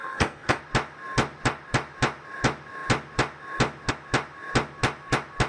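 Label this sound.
propane cannon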